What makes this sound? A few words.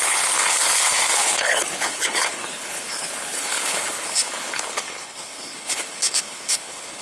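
cooking pot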